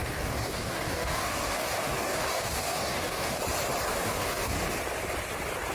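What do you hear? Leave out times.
Rough surf breaking continuously on a pebble beach, with wind gusting over the microphone as a fluctuating low rumble.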